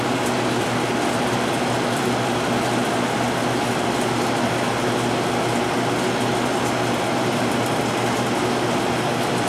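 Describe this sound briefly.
A steady mechanical hum with a low, even drone and a constant hiss, unchanging throughout.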